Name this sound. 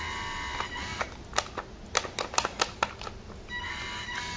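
toy remote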